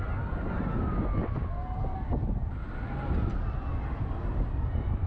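Wind buffeting the microphone high up on a swing ride, a heavy rumble throughout. A thin wailing tone rises and falls slowly, like a distant siren, and comes back about three seconds in.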